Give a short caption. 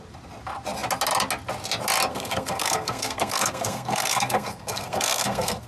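Hand ratchet clicking in repeated short bursts as it is swung back and forth to tighten the bolt on a loose exhaust heat shield.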